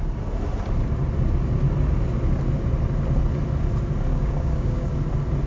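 A small car driving along, its engine and tyres giving a steady low rumble that builds slightly about half a second in.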